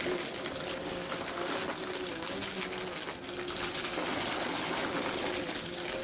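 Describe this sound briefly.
Vacmaster upright vacuum cleaner running on carpet: a steady motor whine under a continuous crunching rattle of small hard debris being sucked up through the nozzle and hose.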